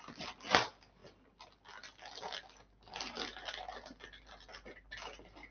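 Plastic toy wrapper crinkling and rustling as it is torn open by hand. There is a sharp crackle about a second in.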